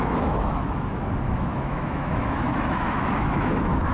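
Road traffic going by: tyre and engine noise of a van and other vehicles passing, swelling at the start and again about three seconds in.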